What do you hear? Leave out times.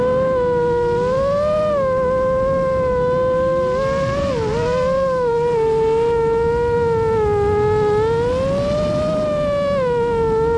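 FPV racing drone's motors and propellers whining loudly, the pitch swooping up and down as the throttle changes through turns, over a low rumble.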